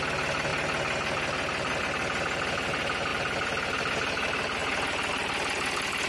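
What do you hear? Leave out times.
Tractor's diesel engine idling steadily.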